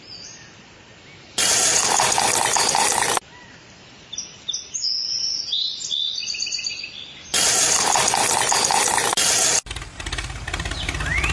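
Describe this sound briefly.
A tractor engine running steadily in two stretches, with birds chirping over it; between them come two short loud bursts of noise early on and a few sharp clicks in a quieter stretch.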